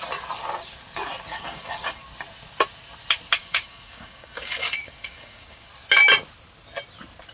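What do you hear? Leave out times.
Irregular light knocks, taps and clinks of objects being handled, with a few short rustling bursts.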